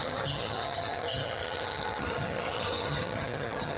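Basketball bouncing on a hardwood gym floor during play, a series of thumps in a large, echoing gym.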